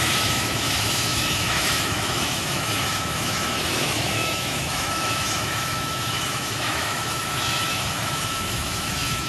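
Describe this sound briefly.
Mil Mi-172 helicopter's twin turboshaft engines running on the ground before takeoff.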